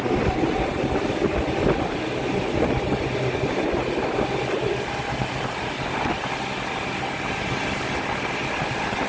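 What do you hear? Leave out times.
Tour boat's engine running under way, a steady drone with a high whine, mixed with water rushing past the hull.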